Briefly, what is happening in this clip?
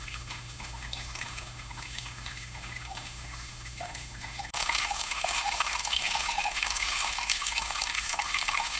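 Small tabletop cement waterfall fountain running: thin streams of water trickling and splashing steadily into its basin.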